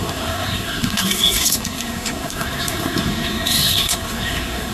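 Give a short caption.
A cat meowing again and again, drawn-out calls that bend in pitch.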